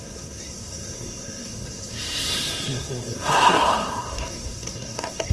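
A man drinking from a tumbler: a breathy sip about two seconds in, then a louder gulp, with a few small clicks after. Insects chirr steadily behind it.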